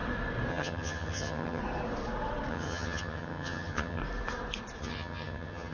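Underground railway platform ambience: a steady hum with a thin high whine that stops about half a second in, leaving a quieter hiss with scattered light clicks and taps.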